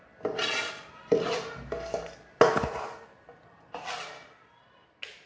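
Steel spatula scraping sticky jaggery-and-gathiya mixture out of a kadai onto a steel plate: a run of about six metal-on-metal scrapes and knocks, the loudest about two and a half seconds in.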